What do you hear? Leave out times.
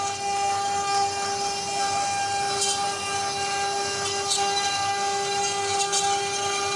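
Multi-spindle CNC router carving a relief pattern into a wooden panel: a steady high whine from the spindles over the hiss of cutting.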